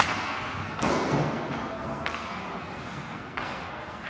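Hockey pucks and sticks knocking on the ice rink: a sharp hit just after the start and a louder one about a second in that rings on in the rink, then lighter knocks.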